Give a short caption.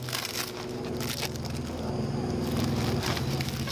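Box cutter sawing and picking at the plastic raffia twine tied round the neck of a woven polypropylene sack, with the stiff sack crackling and rustling in the hands. A steady low hum runs underneath.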